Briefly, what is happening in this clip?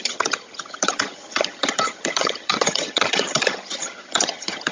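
Computer keyboard typing.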